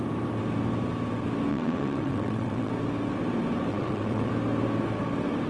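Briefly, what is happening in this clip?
Engine of a bomb-loading lift truck running steadily under the bomber, with a regular pulsing throb.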